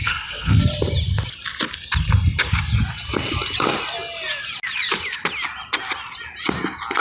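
Birds calling and chirping, with a few sharp knocks, the loudest about three and a half seconds in and near the end.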